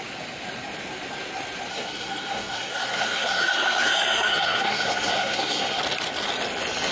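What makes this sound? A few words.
vehicle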